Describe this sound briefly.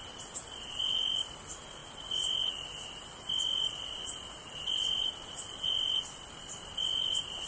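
Night chorus of crickets: one chirps in short, evenly repeated pulses of a single high tone, over a steady, very high-pitched trill from more insects.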